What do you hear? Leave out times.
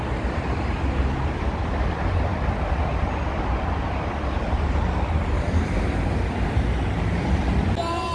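Road traffic running past on a busy street, a steady rumble of vehicle engines and tyres.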